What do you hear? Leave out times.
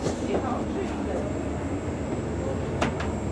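Steady interior noise of a TGV Euroduplex double-deck train standing at the platform, with indistinct passengers' voices, a faint high whine and a few sharp clicks.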